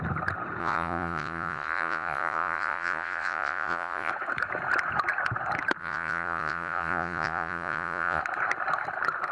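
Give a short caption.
Underwater noise picked up by a camera in its housing.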